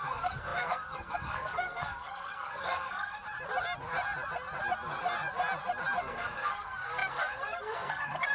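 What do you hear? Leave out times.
A large flock of geese calling: a dense, unbroken chorus of many overlapping honks.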